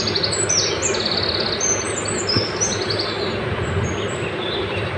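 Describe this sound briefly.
Small birds chirping and trilling in quick, repeated bursts over a steady background hiss.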